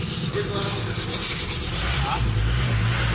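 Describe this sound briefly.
Brushes and rags scrubbing a bare Hyundai Starex engine block, a run of short rubbing strokes over a low steady rumble, as grit is cleaned out of the block before reassembly.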